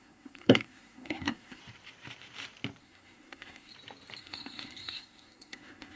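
Small items handled on a table: a sharp click a little under half a second in, then scattered light knocks and taps, with crinkling plastic packaging around three and a half to four and a half seconds in.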